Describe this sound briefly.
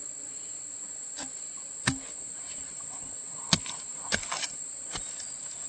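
Steady, high-pitched insect trilling, with scattered sharp clicks and knocks through it.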